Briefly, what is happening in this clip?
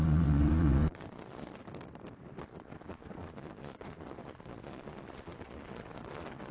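A car on the move in city traffic.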